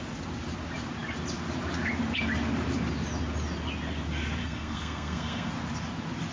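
Birds chirping in short calls, the loudest about two seconds in, over faint repeated scraping strokes of a knife peeling the skin off a green papaya.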